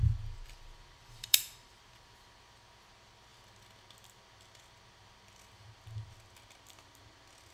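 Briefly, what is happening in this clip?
A wooden pencil being sharpened by hand with a small knife blade.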